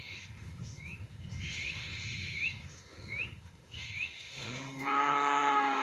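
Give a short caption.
A cow mooing.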